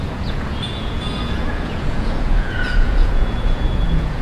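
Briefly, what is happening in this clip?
Park ambience: small birds chirping and whistling in short scattered calls over a steady low rumble.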